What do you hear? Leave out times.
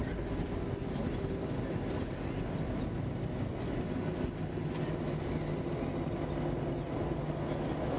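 Inside the cabin of a Boeing 737-800 rolling along the ground after landing: a steady, loud low rumble from the wheels and the idling CFM56-7 engines, with a faint engine hum whose pitch shifts slightly.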